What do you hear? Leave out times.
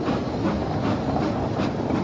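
Eureka & Palisade No. 4, an 1875 Baldwin 4-4-0 wood-burning steam locomotive, pulling its train away from a stop.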